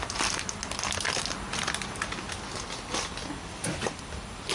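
Clear plastic wrapping crinkling quietly in scattered short rustles as a wrapped stove part is handled in its packing box.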